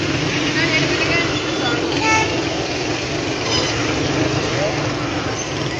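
Busy street traffic: motorcycles and auto-rickshaws running past close by, with a steady mix of engine and road noise and scattered voices. A brief horn beep sounds about two seconds in.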